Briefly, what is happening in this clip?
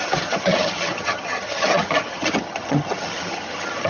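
Hands working down inside an opened-up pickup dashboard at the gear selector linkage: scattered clicks, knocks and rubbing of plastic and metal parts.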